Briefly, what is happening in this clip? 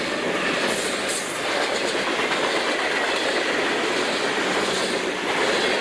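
Freight train passing close by. Norfolk Southern diesel locomotives go by first.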